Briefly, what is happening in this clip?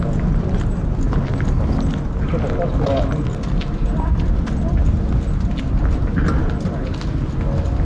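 Footsteps clicking on hard pavement over a low, steady outdoor rumble, with brief voices of passers-by now and then.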